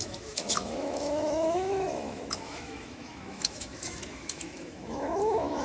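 A kitten gives two long, wavering growl-yowls while feeding on raw meat, typical of a cat guarding its food from others, with light clicks of eating in between.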